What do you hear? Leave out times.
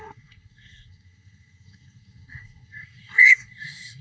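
Grey francolin (teetar) calling.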